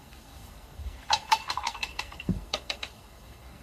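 A quick run of about eight light clicks and taps, close together, with a soft low thump among them.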